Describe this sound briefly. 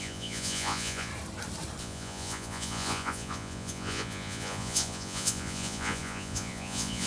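Young German Shepherd-type dog giving short whimpering and yipping cries scattered through, with sharp clicks here and there.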